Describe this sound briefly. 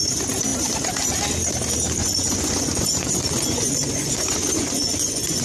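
A loft full of domestic pigeons cooing in a continuous low murmur, with scattered sharp clicks and taps, over a steady high hiss.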